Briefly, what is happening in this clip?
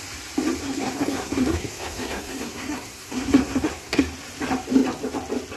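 A metal ladle stirring and scraping chopped tomatoes frying in oil in a large metal pot.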